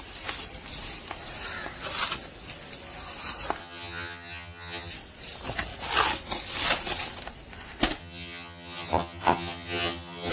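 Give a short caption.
Dry, dusty crumbled cardboard fibre squeezed and torn apart by hand: an irregular run of crunching, crackling and rustling.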